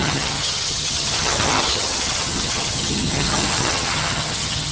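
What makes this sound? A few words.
skis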